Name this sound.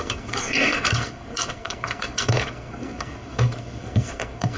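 screwdriver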